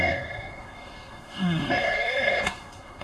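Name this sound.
telephone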